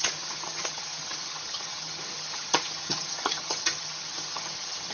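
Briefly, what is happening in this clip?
Chicken pieces frying in oil in a pan on a high flame: a steady sizzle with scattered sharp crackles and clicks.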